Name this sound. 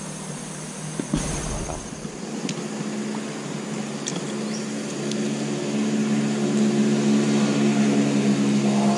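motor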